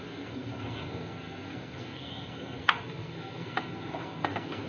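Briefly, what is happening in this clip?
Rohu fish pieces frying in a spiced masala in a pan, being fried down (kosha) while a spatula stirs and scrapes through them.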